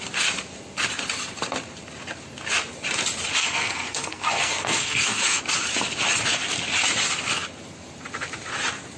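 Sheets of paper and card being handled and folded in a picture frame: irregular rustling and crinkling with light knocks, dying down about seven and a half seconds in.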